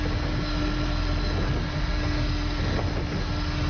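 The Bayliner Capri's sterndrive engine runs steadily with a constant low drone and a steady hum, with wind buffeting the microphone. The motor sounds good.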